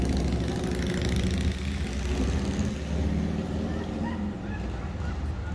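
Engine of a motor vehicle running close by: a loud low rumble that comes in suddenly at the start and holds steady, easing a little near the end.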